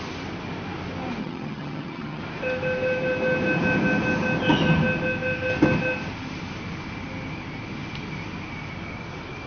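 MTR C-Train door-closing warning beeping for about three and a half seconds, ending in a thump as the doors shut, then the steady running hum of the train with a thin high whine.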